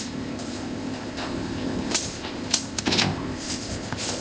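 Sharp clicks of a wire egg slicer cutting a boiled egg, a few scattered over the first three seconds, then a plastic bag crinkling near the end.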